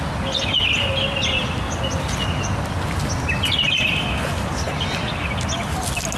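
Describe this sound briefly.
Outdoor ambience.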